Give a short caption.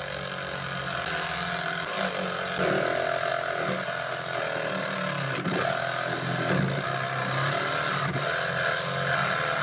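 Homemade mini cutting machine, driven by a salvaged DC motor, cutting into an aluminium pipe. The motor's steady whine dips in pitch again and again as the pipe is pressed against the cutter.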